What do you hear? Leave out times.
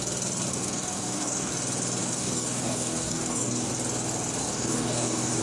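Two-stroke backpack mist blower running steadily, its engine drone under a constant rush of air from the blower tube as it blows powder out.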